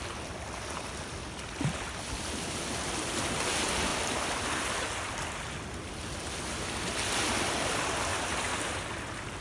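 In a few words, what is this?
lake waves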